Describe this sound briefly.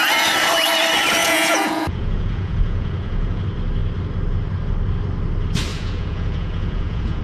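Diesel heavy equipment running, a steady hum under several high whining tones, with a few knocks.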